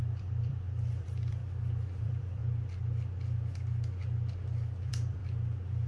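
Steady low hum that pulses about three times a second, with faint small clicks of metal reel parts (clamp plate and screws) being handled against the reel frame.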